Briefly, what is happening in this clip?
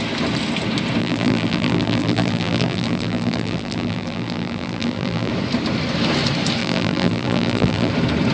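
Heavy typhoon downpour beating on a window pane and sill: a steady rushing hiss of rain with scattered drop ticks.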